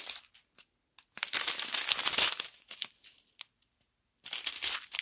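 Small plastic bags of diamond-painting drills crinkling as they are handled. There is a longer stretch of crinkling about one and a half seconds in, and a shorter one near the end, with a few light ticks between them.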